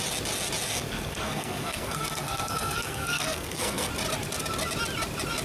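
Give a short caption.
Brass Hero's steam engine (aeolipile) spinning over its meths burner: steam hissing and spitting from its jets in uneven bursts, with wavering squeaky whistles coming and going.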